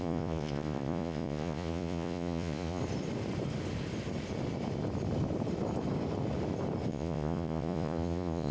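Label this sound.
wind noise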